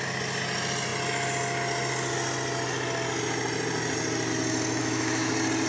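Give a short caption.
Freight train of tank cars rolling past at close range, with a diesel locomotive's engine growing louder as it approaches.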